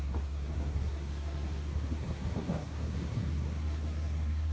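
Boat engine running with a steady low drone, under the rushing of the churning wake and wind.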